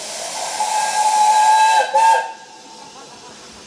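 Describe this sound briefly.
Steam locomotive whistle blowing with loud hissing steam.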